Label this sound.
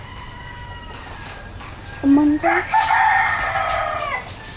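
rooster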